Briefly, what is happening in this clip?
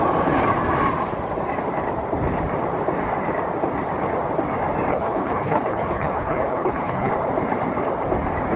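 Express train hauled by an electric locomotive passing close at high speed: a loud, steady rush of wheels on rails with clickety-clack and sharp knocks as the bogies cross rail joints.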